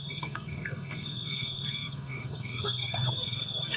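Night insects calling: a steady high-pitched trill with a short chirp repeating about three times a second.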